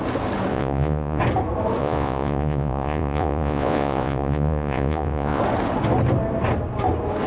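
BBM FP500HSE automatic film bundling machine running, its conveyor belts carrying flat cardboard boxes, with repeated clacks and a low thump about every two seconds.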